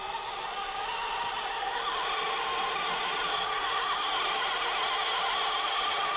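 Traxxas TRX4 RC crawler's electric drivetrain whining as it drives, a steady whine that wavers slightly in pitch and grows louder as the truck comes closer. The whine is unusually loud, a change the owner has noticed come on suddenly without knowing why.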